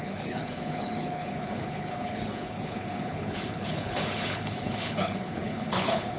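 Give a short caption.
Steady low hum with a faint held tone, broken by scattered light clicks and a few brief high squeaks as a cake turntable is turned by hand.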